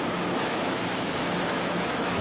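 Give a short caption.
Jet boat running through whitewater rapids: a loud, steady rush of churning water and spray over the steady hum of the boat's engine.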